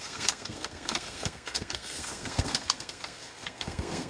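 Thin gold foil origami paper rustling and crinkling as hands flatten and crease it, with many quick, sharp crackles.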